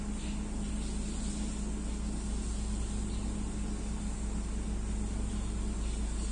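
Steady engine drone with a constant low hum and an even hiss over it.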